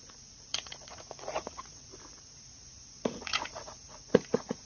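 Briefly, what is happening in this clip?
Hands handling crafting materials.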